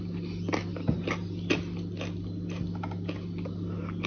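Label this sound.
chewing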